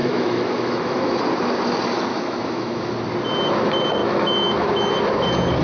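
Class 171 diesel multiple unit moving along the platform, a steady running noise with an engine hum. From about two-thirds of the way through, a regular high beeping, roughly two or three beeps a second.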